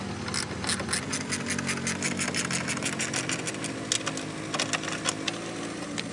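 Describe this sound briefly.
Ratchet wrench clicking in quick runs as the two 10 mm bolts holding the air filter housing are undone, over a steady low hum.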